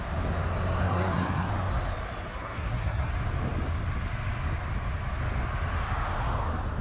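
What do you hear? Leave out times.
Steady wind noise buffeting the microphone of a camera on a moving road bike, over a low road rumble. Cars pass in the oncoming lane several times, each swelling and fading.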